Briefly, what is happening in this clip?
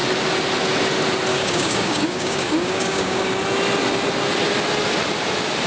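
Onboard audio of a Sky Surfer (Bixler) RC plane in flight: a steady rush of wind on the camera microphone with the electric motor and propeller whining underneath.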